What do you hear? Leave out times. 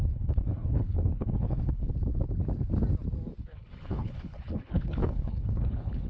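Wind buffeting the camera microphone.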